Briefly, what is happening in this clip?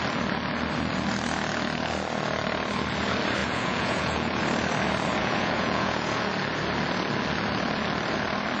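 A pack of Senior Honda quarter midget race cars racing around the oval, their small single-cylinder four-stroke Honda engines buzzing together in a steady, loud drone.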